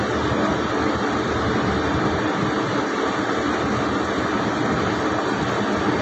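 Steady engine drone of a small boat under way, mixed with a constant rush of wind and water noise.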